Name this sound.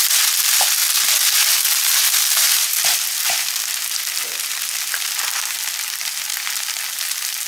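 frying food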